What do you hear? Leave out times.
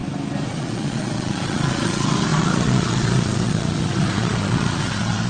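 A motor vehicle passing by.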